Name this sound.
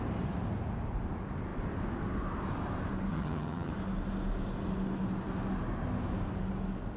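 road traffic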